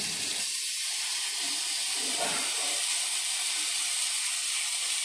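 White wine sizzling and hissing steadily in a hot grill pan of prawns as it boils off and flares up in a flambé.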